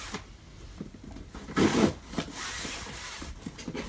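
Cardboard shipping box being handled and opened by hand: faint scraping and rubbing of the cardboard, with a louder rustle about two seconds in.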